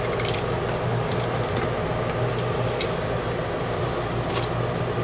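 A few scattered light clicks and crackles as Gorilla Tape is handled and pressed along a skylight frame, over a steady low hum.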